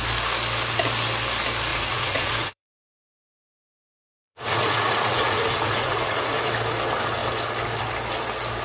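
Tomato-and-yogurt masala sizzling and simmering steadily in a nonstick frying pan, over a faint low hum. About two and a half seconds in, the sound cuts out to total silence for about two seconds, then resumes.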